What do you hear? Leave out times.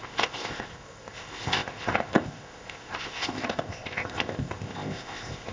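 Accordion file folder being leafed through by hand: faint, irregular rustling of paper and flicks of the folder's pockets.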